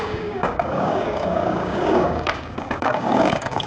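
Skateboard wheels rolling on a concrete mini ramp, broken by several sharp clacks of the board striking the ramp, the loudest about three seconds in as the skater bails and the board clatters away loose.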